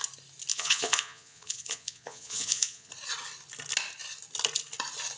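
Crumbled jaggery and spices being tipped and scraped off a plate into a plastic blender jar: irregular clicks, taps and scrapes of utensil on plate, with lumps dropping into the jar.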